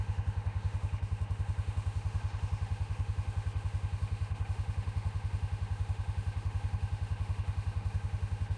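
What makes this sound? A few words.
UTV engine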